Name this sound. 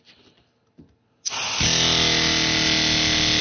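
pneumatic engine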